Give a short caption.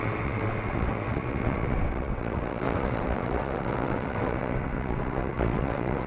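Yamaha Aerox two-stroke scooter engine running at riding speed.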